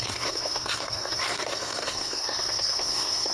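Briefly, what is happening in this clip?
Steady high-pitched insect chorus, with irregular footsteps and short clicks as someone walks through tall grass.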